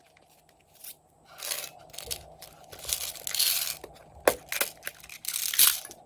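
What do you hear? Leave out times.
Hollow plastic toy containers handled and opened, giving a few sharp plastic clicks between irregular crackly, rustling bursts as small beads and sprinkles are shaken out of them.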